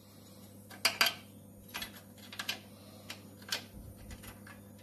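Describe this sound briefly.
Light metallic clinks and taps, a handful scattered through.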